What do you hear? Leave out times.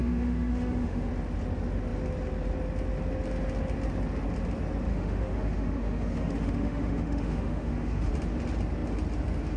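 Optare Solo M950 bus heard from inside the saloon while driving: steady engine and road rumble, with the engine note rising and falling as it pulls away and changes gear.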